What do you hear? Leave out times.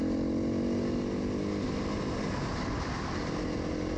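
KTM 350 XC-F four-stroke single-cylinder dirt bike engine under way, climbing in revs and shifting up again and again, and easing off in between.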